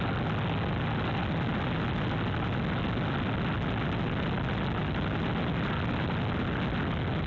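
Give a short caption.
Motorcycle riding at road speed, heard from the moving bike.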